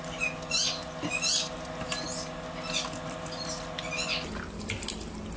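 Wet squelching of a hand rubbing jerk marinade into the skin of a raw whole turkey, about five short squishes roughly a second apart, over a steady hum that stops near the end.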